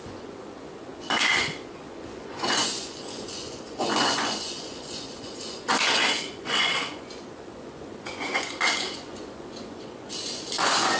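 Sharp knocks and clatter on a hardwood floor, about seven in irregular succession with the loudest near the start and near the end, from a crawling baby's hands and a small plastic toy hitting the boards.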